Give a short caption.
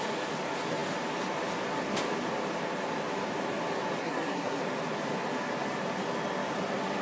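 Steady mechanical running noise of a laser machine processing stainless steel sheet on rollers, with a fume extractor drawing air.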